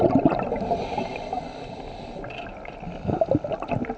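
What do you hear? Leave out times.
Scuba divers breathing through their regulators, heard underwater.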